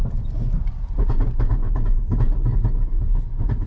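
Vehicle driving over a rough dirt road with a steady low rumble and a constant run of rattles and clanks, typical of an empty trailer bouncing along behind it.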